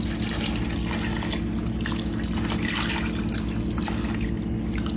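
Water poured steadily from a plastic pitcher into a pot of meat and vegetables, splashing and trickling into the liquid as the pot is topped up to cover the oxtails.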